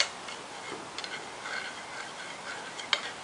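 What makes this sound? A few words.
spoon on glass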